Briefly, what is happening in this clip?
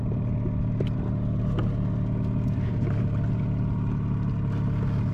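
Hidea 15 hp outboard motor idling steadily on an inflatable boat, with a few light clicks over it.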